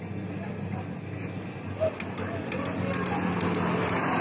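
Yamaha X-Ride scooter's electric starter clicking repeatedly without cranking the engine, sharp irregular clicks several a second, coming faster after about two seconds. The clicking shows the start button and bendix working; the mechanic predicts a starter motor fault, worn brushes or a magnet come loose.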